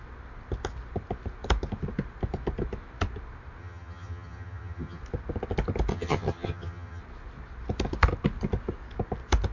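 Typing on a computer keyboard: irregular runs of quick keystrokes, with a lull a little before the middle.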